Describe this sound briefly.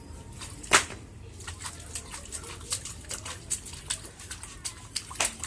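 A small child's hands slapping and splashing shallow water in an inflatable paddling pool: a scattered run of sharp splashes.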